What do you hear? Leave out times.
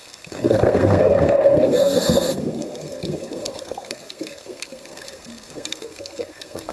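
A scuba diver breathing through a regulator underwater.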